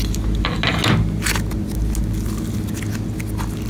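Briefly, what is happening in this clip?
Rainbow slime being pulled out of a plastic tray, giving a run of small clicks and pops.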